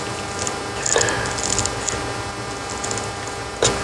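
Small screwdriver twisted in the seam of a Kelsey-Hayes ABS module, prying the cover off its gasket seal. There are sharp clicks and cracks: a cluster about a second in, and a single snap near the end.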